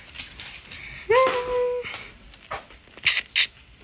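A woman's drawn-out "Yay!", rising then held, followed near the end by two short hissing rustles about a third of a second apart, with faint scattered clicks.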